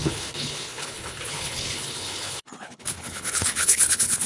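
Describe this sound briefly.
Tap water running into a basin while peeled cassava roots are rubbed and washed by hand.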